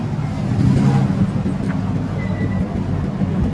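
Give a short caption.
City street traffic.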